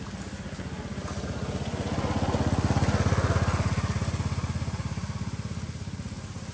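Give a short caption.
A motor vehicle passing by.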